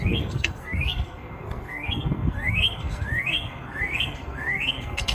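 Northern cardinal singing a series of about seven clear upslurred whistles, each note rising in pitch, repeated at an even pace of roughly one every three-quarters of a second.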